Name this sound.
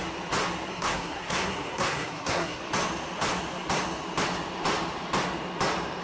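forging hammer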